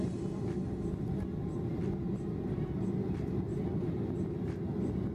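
Boeing 737-500 cabin noise while the aircraft rolls on the ground: a loud, steady rumble of its CFM56 engines and wheels, with a faint regular clicking about three times a second.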